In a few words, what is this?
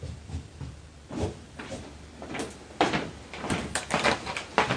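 handled objects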